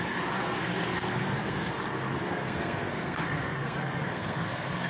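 Steady background hum with two brief clicks, one about a second in and a sharper one about three and a half seconds in.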